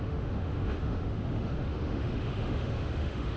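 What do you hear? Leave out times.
Steady low rumble of a vehicle on the move, with no distinct events.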